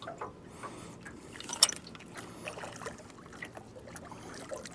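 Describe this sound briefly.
Water splashing and sloshing at the side of the boat as a big catfish is netted in a landing net.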